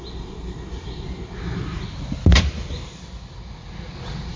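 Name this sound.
pump motor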